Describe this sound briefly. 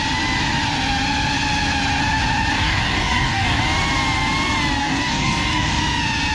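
FPV drone's brushless motors and propellers whining steadily, the pitch wavering slightly up and down, over a low rumble, as heard from the drone's own onboard camera.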